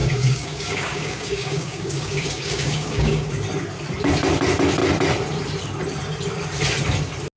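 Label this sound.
boiling curry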